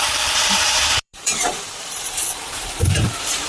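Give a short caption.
Chicken curry sizzling in a steel kadai on a gas burner as it is stirred, with a spoon clicking and scraping against the pan now and then.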